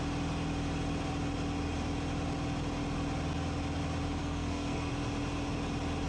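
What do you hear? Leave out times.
An RV-14 light aircraft's piston engine and propeller droning steadily in cruise flight, heard inside the cockpit.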